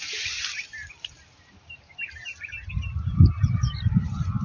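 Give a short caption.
Outdoor field ambience.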